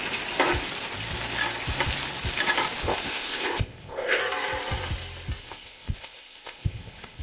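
Smoked beef sausage frying in oil in a skillet: a loud, steady sizzle that drops off suddenly about three and a half seconds in. It gives way to a quieter sizzle with a utensil clicking and stirring in the pan.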